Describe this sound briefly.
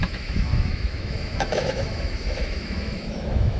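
Metal clinks and clatter as a wire rack is set onto a small gas stove.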